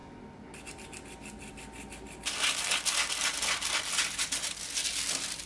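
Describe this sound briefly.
Chopped steak sizzling in sauce in a frying pan, with small pops and scrapes.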